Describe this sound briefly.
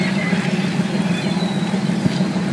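A boat engine runs steadily as a low drone.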